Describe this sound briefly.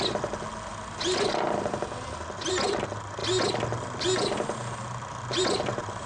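Hitec RC servos on a 6.6-volt A123 pack driving a model plane's rudder.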